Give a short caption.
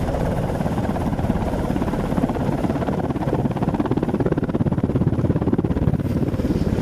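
UH-60 Black Hawk medevac helicopters running: steady rotor and turbine noise.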